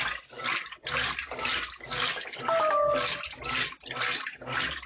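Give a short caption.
Brastemp BWG12 top-load washing machine agitating a load of jeans in water: rhythmic sloshing and swishing as the wash action reverses back and forth, over a low motor hum that comes and goes.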